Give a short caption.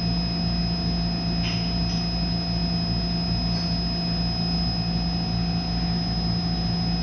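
A machine running steadily: an even drone with a low hum and several constant high whining tones. A few light clicks come now and then.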